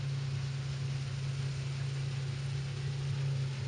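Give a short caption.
New Holland CX8090 combine harvester running steadily as it cuts barley, a constant low drone that grows gradually louder as the machine comes closer.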